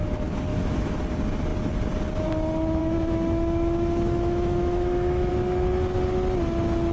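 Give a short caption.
BMW S1000 XR inline-four engine under way on the road, heard through a heavy, steady rush of wind on the microphone.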